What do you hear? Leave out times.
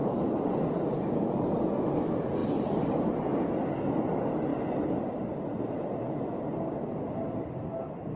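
Seibu Shinjuku Line electric commuter trains running past close by, a steady rumble of wheels on rail.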